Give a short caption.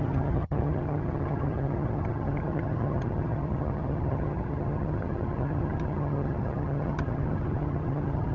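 Inside the cabin of a moving 1991 Chevrolet Caprice Classic: its 305 V8 runs under road noise.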